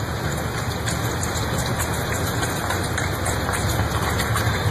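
Cat eating from a bowl close by: faint, irregular clicking of chewing and licking.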